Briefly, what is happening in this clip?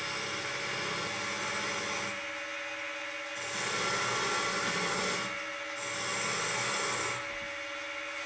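Bench polishing machine running with a steady hum while a cast pewter piece is pressed against its spinning wheel; the rubbing, grinding noise swells and fades several times as the piece is worked.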